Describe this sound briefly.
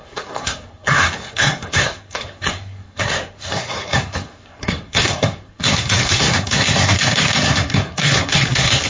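Olivetti Dora manual portable typewriter. A few scattered clicks come as the paper is fed in.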